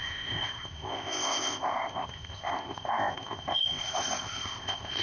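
Newborn puppies whimpering and squealing in many short, wavering cries while they nurse. A single sharp click about three and a half seconds in.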